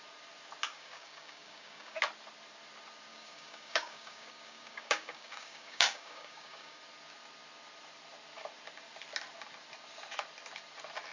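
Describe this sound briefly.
Sharp plastic clicks and knocks as the car's air-conditioning evaporator housing is unclipped and pried apart by hand and the cooling coil is lifted out.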